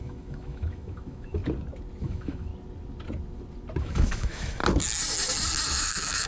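Sounds of a fishing boat on the water: a low rumble with small knocks and clatter. About three and a half seconds in, a loud steady hiss rises and dominates, with a sharp knock about a second later.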